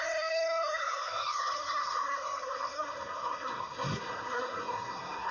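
Fire truck siren wailing, its pitch falling slowly and steadily after a quick rise. About four seconds in there is a short knock, and a second, higher tone rises in and falls alongside the first.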